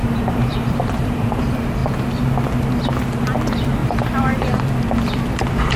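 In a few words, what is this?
footsteps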